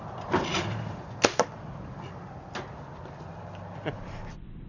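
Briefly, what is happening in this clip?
Compound bow shooting flu-flu arrows at thrown foam discs.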